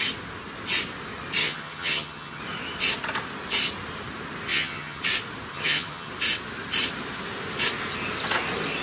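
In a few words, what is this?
spray can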